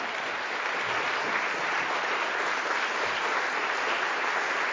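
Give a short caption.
Sustained applause from a roomful of people clapping, steady and unbroken for about half a minute.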